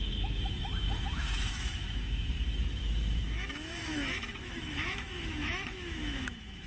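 Motorcycle engines in a large riding pack, revved over and over. About halfway through comes a quick run of rev blips, each rising and falling, over a steady low rumble.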